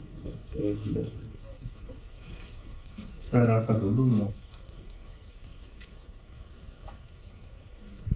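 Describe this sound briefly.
Crickets chirring steadily in a fast, even pulse on two high pitches.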